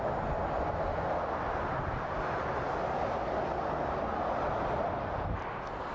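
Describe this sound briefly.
Motorway traffic noise: steady tyre roar and engine noise of lorries and cars going past.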